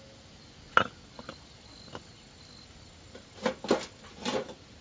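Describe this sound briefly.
Chickens clucking in short, scattered calls, mixed with irregular sharp knocks and clicks.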